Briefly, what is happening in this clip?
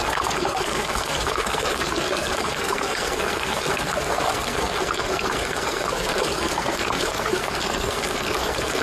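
Steady rushing of running water, like a flowing stream.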